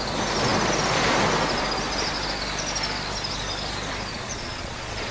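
Swifts calling: short, high descending chirps repeating irregularly about twice a second. Under them is a rushing noise that swells in the first two seconds, and a steady low hum.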